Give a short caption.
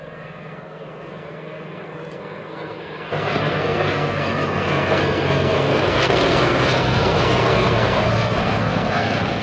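Two Westland Lysander IIIAs' Bristol Mercury nine-cylinder radial engines and propellers droning in formation flight, growing steadily louder as they approach.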